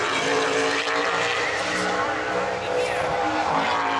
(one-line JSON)
{"title": "Madison International Speedway - ARCA Midwest Tour Qualifying", "date": "2022-05-01 12:45:00", "description": "Qualifying for the Joe Shear Classic ARCA Midwest Tour Super Late Model Race at Madison International Speedway. The cars qualify one at a time each getting two laps to set a time.", "latitude": "42.91", "longitude": "-89.33", "altitude": "286", "timezone": "America/Chicago"}